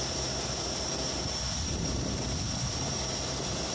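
Volvo 780 semi truck's diesel engine idling steadily, a constant low rumble with a steady high hiss over it.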